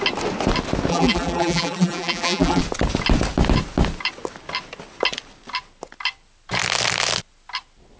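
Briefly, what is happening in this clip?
Dense crackling and clicking.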